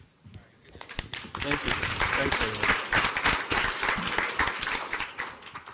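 An audience applauding, starting about a second in and running loud and dense, then dying away at the very end.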